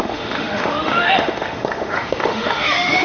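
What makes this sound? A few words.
shouting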